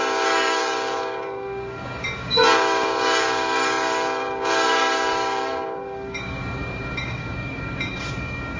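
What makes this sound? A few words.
train horn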